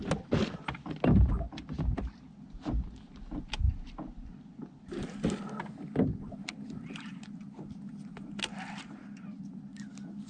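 Scattered knocks and clunks of people and gear moving about in an aluminium fishing boat, followed about halfway through by a faint steady hum.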